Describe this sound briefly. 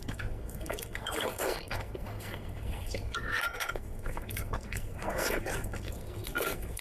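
Close-miked eating.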